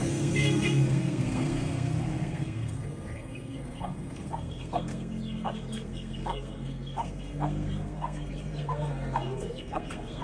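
Mother hen clucking in short, regular clucks while her chicks peep in quick, high, falling notes, with a louder call about half a second in.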